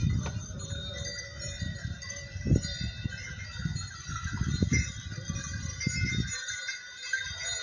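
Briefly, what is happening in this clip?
Livestock bells ringing steadily on a grazing flock of sheep and goats.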